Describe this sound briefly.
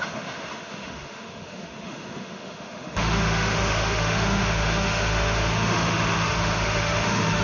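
Light dump truck's diesel engine droning steadily from inside the cab while driving.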